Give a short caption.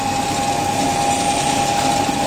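Automatic bean-flour cake making machine running.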